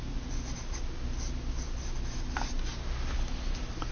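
A round watercolour brush scratching faintly across rough cold-press cotton paper in a few short strokes as it paints jagged tips, with a light tap a little past halfway.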